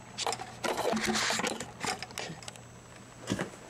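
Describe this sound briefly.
Irregular clicks, light knocks and rustling from handling a battery-powered cat wall clock as it is put up, with a low steady hum underneath.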